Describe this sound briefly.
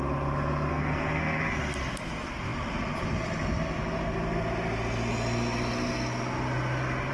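A vehicle engine running with a steady low hum, its pitch shifting slightly a few times.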